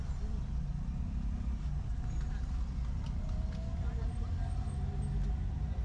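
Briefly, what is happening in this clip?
Vehicle horns honking repeatedly in slow street traffic.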